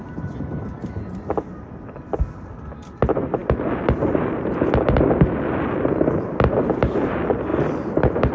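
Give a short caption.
Fireworks display.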